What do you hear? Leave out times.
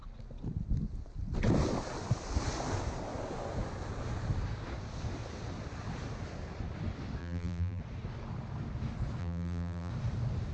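Wind buffeting the microphone over the rush and hiss of water spraying from under a kiteboard riding fast across choppy water.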